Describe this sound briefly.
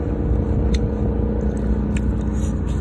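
A plastic fork and a styrofoam takeout box being handled.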